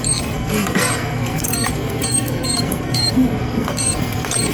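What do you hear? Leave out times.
Steady low hum of a store checkout area, with a scatter of faint short clicks and tiny high blips at irregular intervals.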